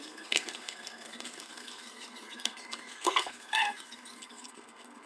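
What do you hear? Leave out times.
Scissors snipping through corrugated cardboard: several separate cuts.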